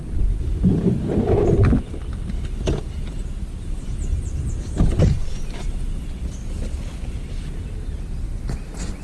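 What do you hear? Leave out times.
Knocks and thuds of a car's boot and doors being handled, a handful of sharp ones spread through, over a steady low rumble of wind and handling on the microphone.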